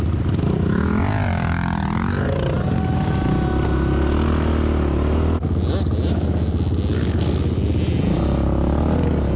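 Yamaha Banshee 350 ATV's two-stroke twin running on DMC 916 expansion-chamber pipes, its pitch rising and falling with the throttle.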